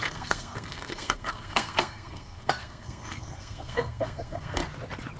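Chickens clucking, amid many scattered short, sharp clicks and knocks.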